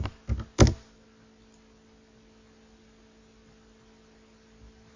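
Four quick clicks from computer input in the first second, the last one loudest, followed by a steady faint electrical hum.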